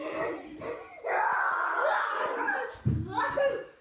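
Children's voices yelling during rough play, with a long, loud, high shriek from about a second in and another shorter cry near the end.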